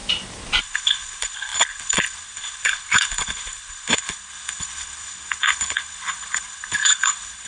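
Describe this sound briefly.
Scattered small clicks and light taps of model-engine parts being handled and fitted together during assembly.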